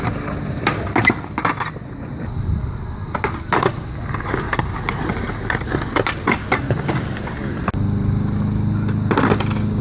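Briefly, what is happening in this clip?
Skateboard urethane wheels rolling on smooth concrete, broken by repeated sharp clacks of the deck popping off the tail and slapping down during flatground trick attempts.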